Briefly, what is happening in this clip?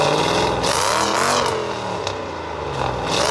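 2007 Mustang GT's 4.6-litre V8 breathing through an off-road X-pipe and Pypes Violator axle-backs, idling with a deep rumble and revved in repeated short blips, each rev rising and dropping back to idle.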